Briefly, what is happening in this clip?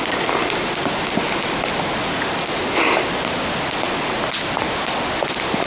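Small wood campfire crackling: scattered sharp pops at irregular intervals.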